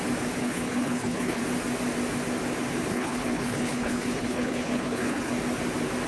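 Cotton-mill blowroom machinery and fans running: a steady mechanical drone with a constant low hum.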